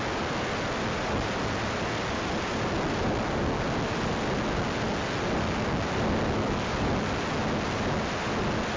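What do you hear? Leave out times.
Airflow rushing over the onboard camera's microphone on an electric Wot 4 RC plane in flight, a loud steady rush.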